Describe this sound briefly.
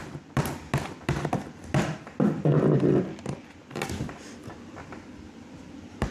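Clear plastic shrink wrap being torn and peeled off a cardboard candy box, crinkling and crackling, with scattered knocks from handling the box.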